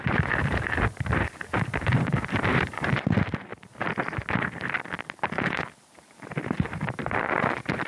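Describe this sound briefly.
Hermit crabs fighting, heard underwater through a hydrophone: rapid crackling clicks and knocks of their shells striking each other.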